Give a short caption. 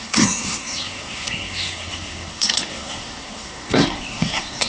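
Locking pliers working on the rusty steel pedal crossbar and nut of a vintage foot tyre pump: scattered sharp metallic clanks and clicks.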